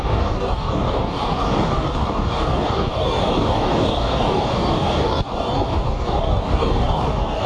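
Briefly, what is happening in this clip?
Unpowered gravity speed trike rolling fast downhill.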